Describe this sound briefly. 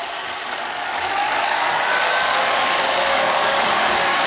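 Homemade tractor's engine working under load while pushing snow with a front blade, its pitch rising and falling as it revs up and eases off.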